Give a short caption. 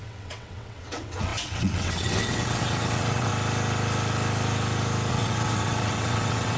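Pull-start of a Honda GX240 single-cylinder petrol engine on an open-frame 4 kW generator: a couple of cord pulls.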